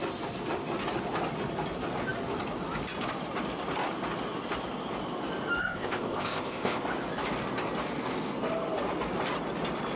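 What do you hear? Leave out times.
Narrow-gauge Brigadelok steam tank locomotive running toward the listener and passing close by, its rhythmic exhaust beats growing steadily louder.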